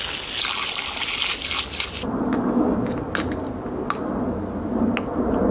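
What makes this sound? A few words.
water spray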